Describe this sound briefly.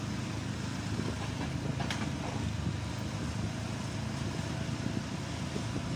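Honda motor scooter riding along a street: a steady run of engine and road noise, with a faint whine that drifts up and down in pitch as the speed changes.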